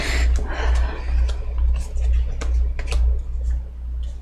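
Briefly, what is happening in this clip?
Tarot cards being handled.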